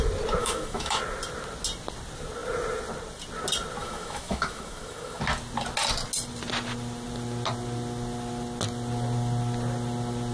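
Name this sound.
ceiling fan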